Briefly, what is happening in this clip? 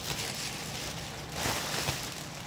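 Plastic packaging bags crinkling and rustling in several short bursts as they are handled.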